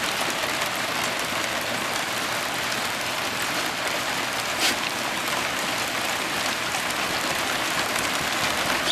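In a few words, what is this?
rain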